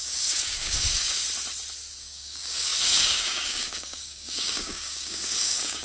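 Snake hissing: three long, breathy hisses, each swelling and fading over about two seconds.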